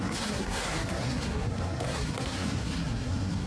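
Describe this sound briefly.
SNCF BB 26000 'Sybic' dual-voltage synchronous-motor electric locomotive rolling slowly past close by while shunting.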